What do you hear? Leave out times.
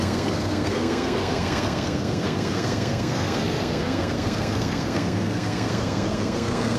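A pack of dirt-track stock cars running laps together, many engines at once. Their pitches rise and fall as cars pass and throttle on and off through the turns, in a loud, unbroken, steady din.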